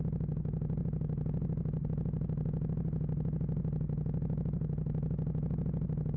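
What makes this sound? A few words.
motorcycle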